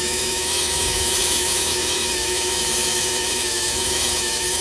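Handheld rotary tool running steadily at about 5,000 rpm, spinning a foam polishing pad that buffs compound over the clear-coated plastic body of a model car: an even motor whine.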